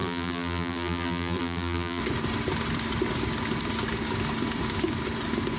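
Planetary stand mixer's motor running steadily at speed 6, a constant hum, as it kneads a 100%-hydration sourdough starter (licoli) that is almost fully developed, with the wet dough slapping lightly around the steel bowl.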